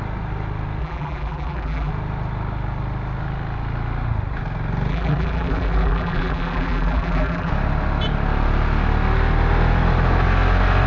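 KTM Duke 690's single-cylinder engine running while riding. About halfway through it grows louder, and over the last few seconds its pitch climbs as the bike accelerates.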